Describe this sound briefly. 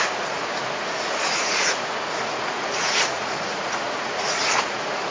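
Freshly sharpened steel kitchen knife slicing through sheets of paper held in the hand, five strokes, each a short papery hiss.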